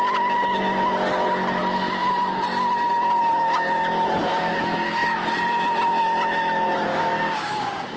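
Subaru engine held at high revs with the tyres squealing in a steady high tone while the car spins donuts. Near the end the sound drops away sharply.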